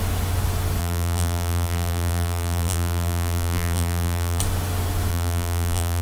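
Computer mouse clicking a handful of times, single sharp clicks roughly a second apart as stick-figure joints are picked up and dragged, over a steady low hum.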